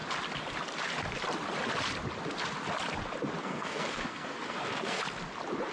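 Shallow river water splashing and sloshing close to the microphone, in irregular bursts two or three times a second over a steady rush.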